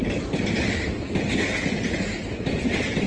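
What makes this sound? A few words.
freight train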